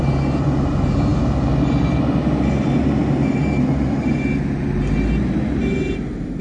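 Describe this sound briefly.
JCB 3DX Super backhoe loader diesel engines running steadily under working load.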